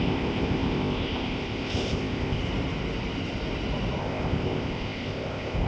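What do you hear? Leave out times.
683 series electric express train pulling out and accelerating past: running noise of wheels on rails.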